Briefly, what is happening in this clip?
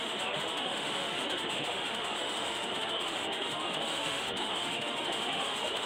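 River water rushing steadily over rapids and rock ledges, a constant even roar, with a steady high-pitched band of crickets above it.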